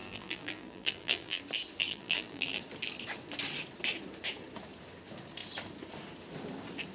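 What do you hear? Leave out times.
Hooves of a crowd of goats clattering and shuffling on a hard floor.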